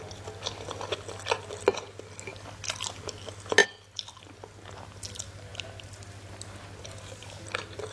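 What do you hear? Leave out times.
Close-miked chewing and biting of a soft rice ball (nasi kepal), with wet mouth clicks and smacks scattered throughout over a steady low hum.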